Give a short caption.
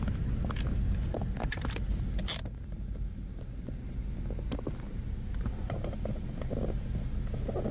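D&S IQ Genius Series touch-free car wash spraying water onto the car, heard from inside the cabin over a steady low hum.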